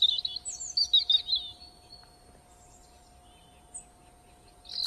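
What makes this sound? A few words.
bird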